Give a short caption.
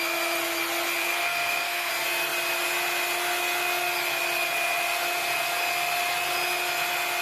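Handheld electric paddle mixer stirring plaster mortar in a bucket.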